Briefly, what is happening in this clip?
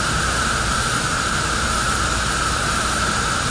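Steady background hiss with a faint high whine and a low hum: room tone, with no distinct sound events.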